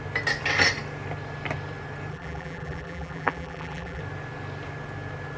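Hands working green chillies through thick batter in a plastic mixing bowl, with a few sharp clinks and knocks of kitchenware, the loudest cluster about half a second in, over a steady low hum.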